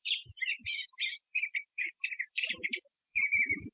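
Small birds chirping: a quick run of short, high notes, with a few low thumps in the second half.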